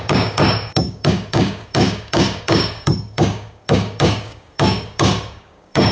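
Hammer driving steel nails into a softwood board, a steady run of sharp strikes about three a second, several ringing briefly with a high metallic tone.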